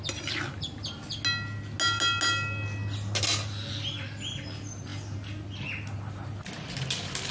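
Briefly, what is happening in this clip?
Metal spatula clinking and scraping against a metal wok of simmering curry over a steady low hum.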